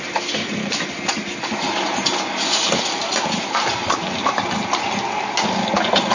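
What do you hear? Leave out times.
English bulldog chewing and smacking its lips on a sticky marshmallow: irregular wet clicks and smacks.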